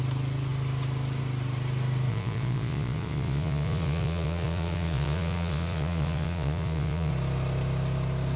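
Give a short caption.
ATV engine running steadily under way.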